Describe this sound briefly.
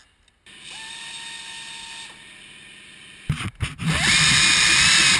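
Pneumatic air ratchet spinning out bolts in three runs.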